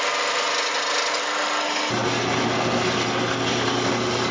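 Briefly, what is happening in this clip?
Drill press running with a 3-inch Forstner bit boring a deep hole into a wooden block: a steady cutting noise over the motor's hum.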